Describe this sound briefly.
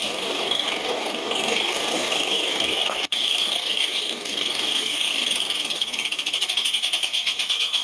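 Live-steam model locomotive (a modified Cheddar Models Iver) running with its coaches, a fast, even chuffing from its exhaust over a steady hiss.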